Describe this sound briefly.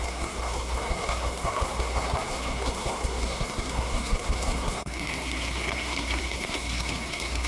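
Milk, water and butter bubbling in a nonstick saucepan while a silicone spatula stirs, a fizzy sound with fine ticks.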